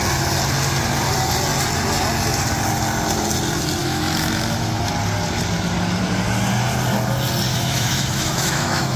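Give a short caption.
Several figure-8 race car engines running hard and revving as the cars lap the track, their pitch rising and falling as they pass.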